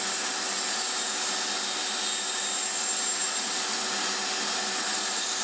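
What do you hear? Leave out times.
Bandsaw and its attached dust extraction running with a steady, even whir while a pine board is cut.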